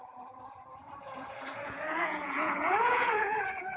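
Miss Geico 24 RC racing catamaran running at speed on a 6S battery, its electric motor whining. The whine swells as the boat passes close, peaks about three seconds in with its pitch rising and then dropping, and fades near the end.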